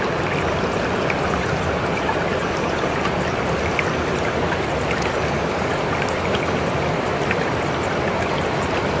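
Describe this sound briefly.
Steady rush of running water, like a flowing stream, with a few faint drip-like clicks.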